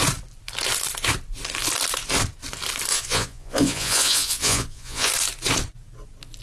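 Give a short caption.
Hands pressing, poking and stretching thick slime, giving crackly, tearing sounds. They come in two runs of quick bursts.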